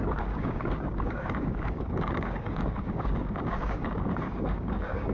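Bike rolling over a bumpy mud and wood-chip trail: tyre noise with frequent irregular rattles and knocks from the bike.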